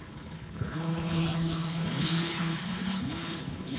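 A small youth motocross bike's engine revving as it is ridden. Quieter for about the first second, then the revs climb and hold high, dip and climb again twice as the rider works the throttle.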